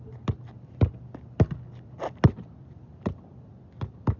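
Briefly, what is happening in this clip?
Soccer ball kicked against a wall again and again.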